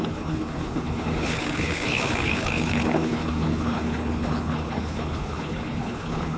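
Mountain bike rolling along a dirt path: steady tyre and drivetrain noise with a low hum, and a brief hiss lasting about a second and a half, about one and a half seconds in.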